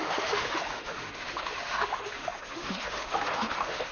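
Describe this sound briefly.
Water sloshing and splashing as a tiger wades and swims through a pond.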